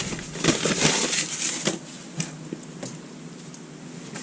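Whiteboard wiped with a crumpled paper towel: a scratchy rubbing for about two seconds, then quieter, with a few faint taps.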